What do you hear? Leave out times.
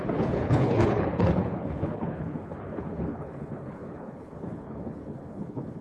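A thunder peal.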